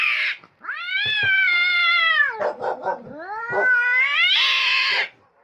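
Cat caterwauling in an aggressive standoff: a short harsh hiss, then a long drawn-out yowl, then a second yowl that rises and breaks into a harsh scream near the end. These are threat calls between a stray cat and a house cat it has been attacking.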